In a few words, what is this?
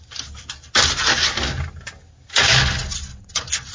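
scissors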